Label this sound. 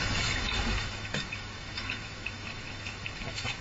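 chewing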